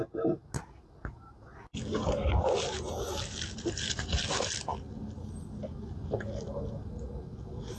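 Locking pliers and steel parts clicking and clattering on a workbench as small steel gussets are clamped in place on a steel plate for welding. There are a few sharp clicks at first, then about two seconds in a busier stretch of clatter and rustling handling noise that quiets after a few seconds.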